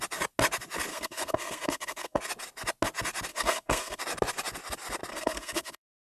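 Chalk scratching and tapping on a blackboard as a word is written out in quick, irregular strokes, stopping abruptly about six seconds in.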